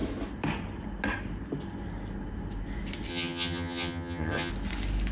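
Two sharp clicks about half a second apart near the start, then a run of quick small crackles a few seconds in as a sweet wrapper is crinkled open by hand.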